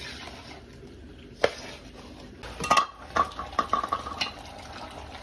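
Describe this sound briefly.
A metal spoon scraping and stirring flour and hot water in a steel bowl.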